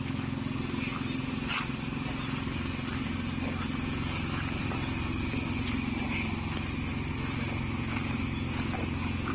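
Steady night-time outdoor ambience: a continuous high insect drone over a low steady hum, with a single short knock about one and a half seconds in.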